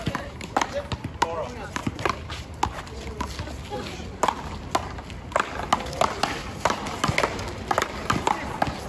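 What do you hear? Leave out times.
Paddleball rally: repeated sharp smacks of paddles hitting the rubber ball and the ball striking the concrete wall, coming at irregular intervals, sometimes two in quick succession, with voices in the background.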